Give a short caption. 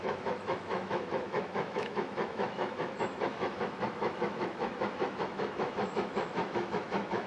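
Stanier Mogul 2968 steam locomotive working a train.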